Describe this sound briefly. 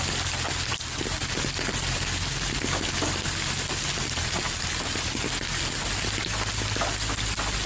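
Steady rain falling on a surface, an even hiss dotted with many separate drop ticks.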